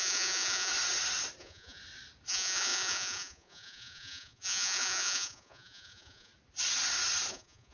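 Air blown by mouth into the valve of an Intex Wave Rider GP500 inflatable jet ski: four long puffs of rushing air about two seconds apart, topping up the soft, deflated inflatable.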